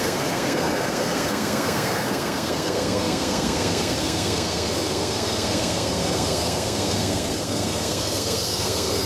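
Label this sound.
train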